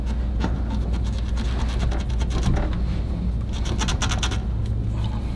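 Gloved hands handling plastic electrical connectors and hoses on an engine, making scratchy rubbing and small clicks, with a quick flurry of clicks about three and a half seconds in.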